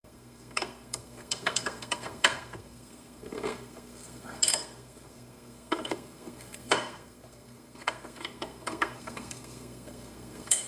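Open-end wrench clicking and tapping against the brake master cylinder's mounting nuts as they are tightened one flat at a time. The metal clicks come irregularly, in small clusters with a few louder clacks.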